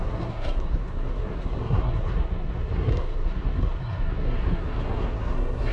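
Wind buffeting the microphone and tyre rumble from a bicycle being ridden: a steady low rumble with a few faint ticks.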